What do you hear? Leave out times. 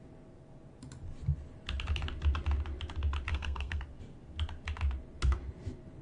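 Typing on a computer keyboard: a few single key or mouse clicks.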